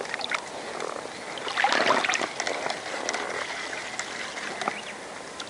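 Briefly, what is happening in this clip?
Small waves lapping and sloshing right against a camera sitting at the water's surface.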